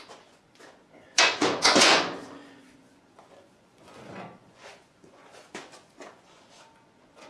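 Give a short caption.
Several separate metal clanks and knocks as parts and tools are handled and set down on the lathe stand's sheet-metal chip pan.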